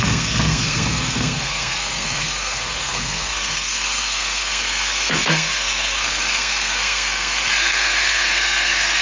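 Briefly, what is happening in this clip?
Orange-juice sauce with garlic, ham and cloves bubbling and sizzling in a non-stick frying pan, left to boil.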